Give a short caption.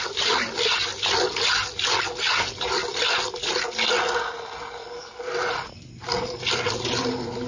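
Hand-milking a cow.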